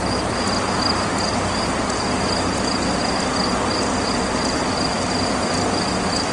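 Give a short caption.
Insects chirping steadily in a high, fast-pulsing trill, over a soft outdoor hiss.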